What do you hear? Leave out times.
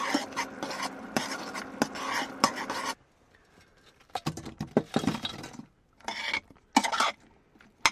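Metal spoon stirring and scraping around a stainless saucepan of melting butter, hot sauce and brown sugar, over a steady low hum. After a cut, a run of clanks and clatter as chicken wings are tipped from an air-fryer basket into the saucepan.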